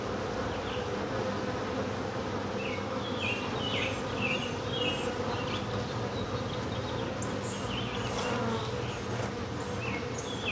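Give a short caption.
Honey bees humming steadily over an open hive.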